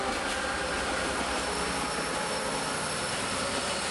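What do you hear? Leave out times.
DE10 diesel-hydraulic locomotive running light, its V12 diesel engine working under power as it pulls away and gathers speed. The engine note is loud and steady throughout.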